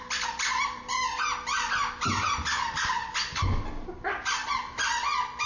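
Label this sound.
squeaky toy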